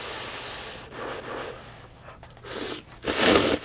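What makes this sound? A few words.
slurping noodles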